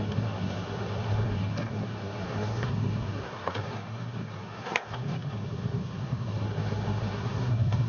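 Nissan Patrol GQ's engine running at low revs as the 4x4 crawls up a rock step. The engine note eases off about halfway through, with one sharp click, then picks up again.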